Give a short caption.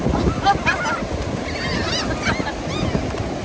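A flock of seagulls calling over one another, many short, high cries overlapping as they crowd in to be fed.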